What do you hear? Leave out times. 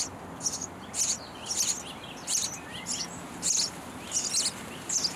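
House sparrow nestlings begging from inside a wooden nest box: a steady run of short, high, shrill chirps.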